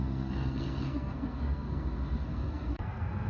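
Open-air parking-lot ambience: a steady low rumble, with a brief voice just after the start.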